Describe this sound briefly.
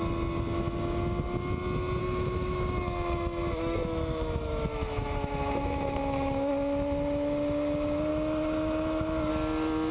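2007 Yamaha R6's inline-four engine at high revs on a track lap, its pitch climbing and falling as the rider works the throttle and gears, with a few sudden steps in pitch. Steady wind rush runs under it.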